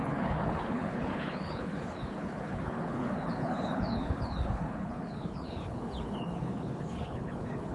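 Outdoor ambience: small birds chirping briefly now and then over a steady rushing background noise.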